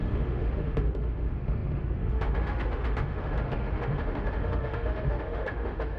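Roller coaster train running along its track: a loud, steady rumble with rushing noise, joined about two seconds in by rattling clicks and a thin steady whine.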